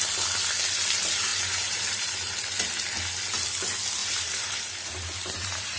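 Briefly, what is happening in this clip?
Raw chicken pieces sizzling in hot oil with frying onion, garlic, ginger and green chilli in a nonstick pan, being stirred with a spatula. The chicken is being briefly seared. Under the steady sizzle there are a few light clicks of the spatula against the pan.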